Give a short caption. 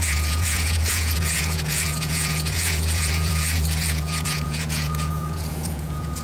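Bristle brush stirring and scraping acetone-thinned Bondo glazing and spot putty in a small plastic cup.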